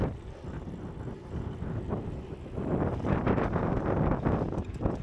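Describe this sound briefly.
Wind buffeting the microphone of a camera on a moving bicycle.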